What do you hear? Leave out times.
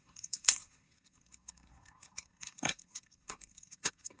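Small metal clicks, taps and clinks as a six-pin Euro profile lock cylinder is taken apart by hand, its plug, pins and springs set down one by one into a plastic pin tray.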